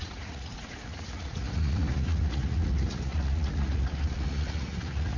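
Steady rain with scattered drop ticks, under a low rumble that swells from about two seconds in.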